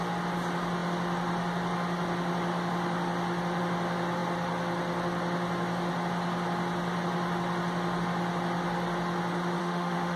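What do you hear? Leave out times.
Whirlpool microwave oven running with its cover off, heating water.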